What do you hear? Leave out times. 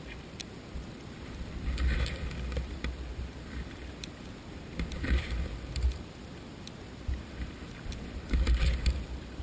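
Underwater ambience at the sea bottom, heard through a GoPro's waterproof housing.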